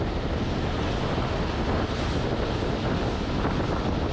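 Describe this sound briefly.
A moving train's running noise: a steady rumble and rush with wind buffeting the microphone.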